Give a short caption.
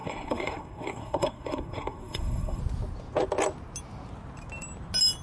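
Belly-band clamp of a cartridge pool filter being loosened and unlatched by hand: scattered clicks and scrapes.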